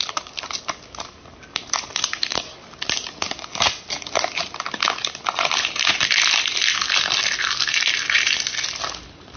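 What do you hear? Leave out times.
A foil-lined plastic Cadbury Dairy Milk chocolate wrapper being crinkled and torn open by hand, in irregular bursts of crackling.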